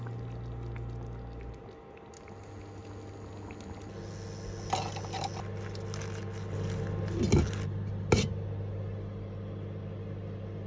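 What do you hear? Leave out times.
A stew being stirred in a stainless steel pot.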